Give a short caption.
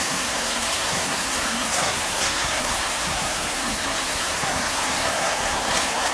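Steady rain falling, an even hiss with scattered drop ticks.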